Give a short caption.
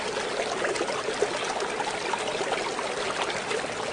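Shallow stream flowing over rocks: a steady babbling rush of water with small splashes scattered through it.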